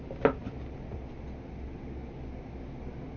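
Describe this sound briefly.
A cat scuffling around a sisal scratching post.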